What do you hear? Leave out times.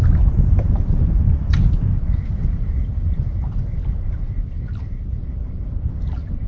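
Wind buffeting the microphone in a loud, uneven low rumble over water lapping against a small flats skiff's hull, with scattered light clicks.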